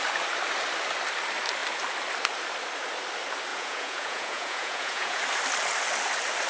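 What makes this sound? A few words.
stream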